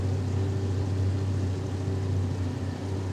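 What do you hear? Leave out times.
Boat motor running steadily under way, a constant low drone with a fainter higher hum above it.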